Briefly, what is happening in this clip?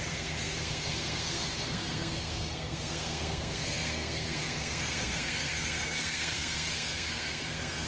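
Okuma Multus B200II W CNC multitasking lathe running through a program sequence: a steady machine hum and hiss.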